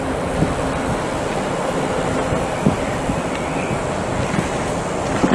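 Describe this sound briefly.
City street traffic and wind noise heard while riding a bicycle.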